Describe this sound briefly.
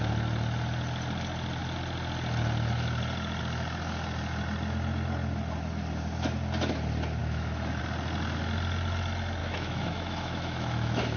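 Heavy diesel engine of an earthmoving machine running through the clearing work, its low note stepping up and down as the load changes. A few short sharp cracks cut in.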